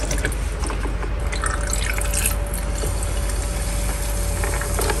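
Fizzy drink over ice crackling and popping in a glass close to the microphone, with a low steady hum underneath.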